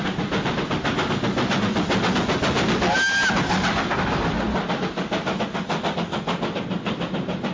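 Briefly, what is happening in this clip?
BR Britannia Class 4-6-2 steam locomotive No. 70000 'Britannia' labouring up a steep 1 in 60 bank under a heavy load, its chimney giving a rapid, unbroken chatter of exhaust beats.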